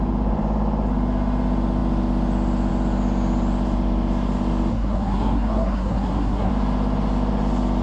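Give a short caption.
Mini excavator's diesel engine running at a steady throttle while digging out the driveway base.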